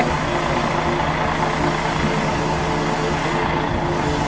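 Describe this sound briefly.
Touring coach's diesel engine idling steadily, an even low hum.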